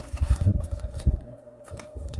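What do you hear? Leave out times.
Origami paper being folded and pressed into shape by hand: irregular crinkling rustles and soft taps.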